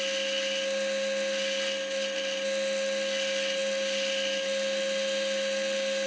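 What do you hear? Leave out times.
Benchtop drill press spinning a sanding drum, with a peroba rosa wooden knife scale pressed against it: a steady motor whine with the hiss of sanding.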